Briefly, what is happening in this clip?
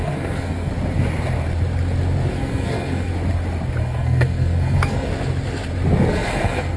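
Yamaha 70 hp outboard running steadily at trolling speed, about 1,200 RPM, a low steady drone under wind noise on the microphone.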